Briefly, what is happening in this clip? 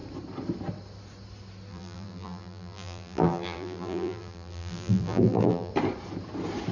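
Knocks, taps and rubbing against a plastic feed trough as a baby elephant's trunk feels around in it for sweet potato pieces.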